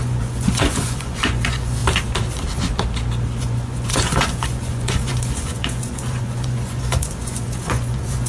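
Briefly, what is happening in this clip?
Irregular scratching, scuffing and rustling of cats moving about inside cardboard boxes, over a steady low hum.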